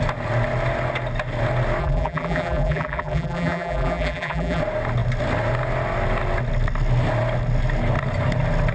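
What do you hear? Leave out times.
Formula Offroad street-legal jeep's engine running hard, heard from inside the open roll-cage cockpit, with a steady deep drone and frequent knocks and rattles as the chassis crosses rough ground.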